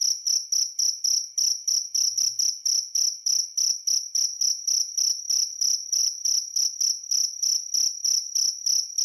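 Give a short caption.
A cricket stridulating, its raised wings rubbing together: a loud, high-pitched chirping made of rapid, evenly spaced pulses that runs on without a break.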